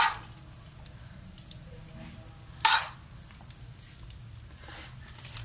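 Metal spoon scooping a cooked chicken and vegetable filling out of a pan and spreading it over bread, with soft scraping and two sharp clinks of the spoon, one near the start and one about two and a half seconds in.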